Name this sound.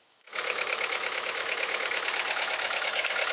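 car engine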